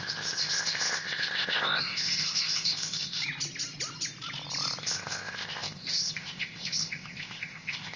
Peipsi lakeside frogs and birds, South Estonia
made during a late May night time field recording excursion to the Rapina Polder
29 May 2011, 00:55